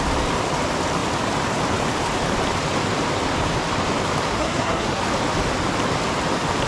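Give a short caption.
Creek water rushing and churning over rocks in a steady white-water run.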